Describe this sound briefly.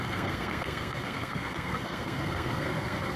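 Steady falling rain, an even hiss that keeps up without a break.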